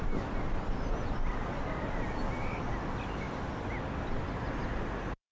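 Outdoor field recording: a steady, low rumbling noise with faint short bird chirps over it, cut off abruptly about five seconds in.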